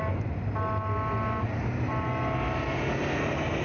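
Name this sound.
rally truck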